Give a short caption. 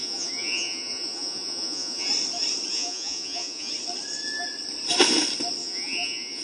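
Forest ambience.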